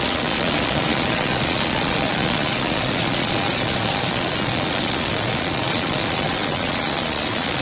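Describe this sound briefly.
ZAAMP oil expeller presses and their electric motors running: a steady, dense machine noise with a low hum underneath.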